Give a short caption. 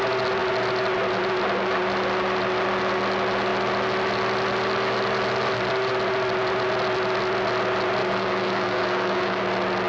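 A derestricted 2005 Yamaha YBR 125's single-cylinder four-stroke engine running at a steady cruise, with wind and road noise.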